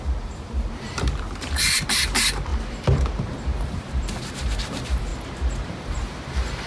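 Three quick spritzes from a trigger spray bottle of window cleaner, followed by a single knock as the bottle is set down on a plastic table.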